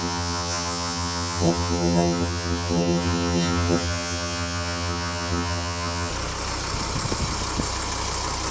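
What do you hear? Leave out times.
Deutz farm tractor's diesel engine running steadily.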